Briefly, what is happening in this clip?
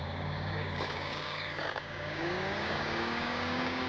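Vehicle engine working under load while towing through snow.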